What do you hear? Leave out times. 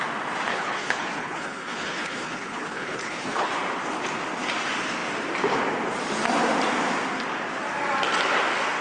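Ice hockey being played on an indoor rink: a steady scrape of skates on the ice, sticks and puck knocking now and then, and players' voices calling out.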